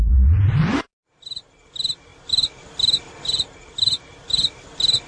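A rising whoosh in the first second, then a cricket chirping in short trills about twice a second.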